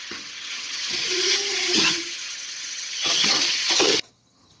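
Ground beef with grated carrot and onion sizzling in a frying pan while a metal spoon stirs and scrapes through it. A short wavering tone sounds about one and a half seconds in, and the sound cuts off abruptly about four seconds in.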